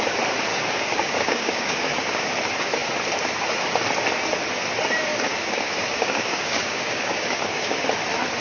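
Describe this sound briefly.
Steady rush of a shallow river flowing over rocks.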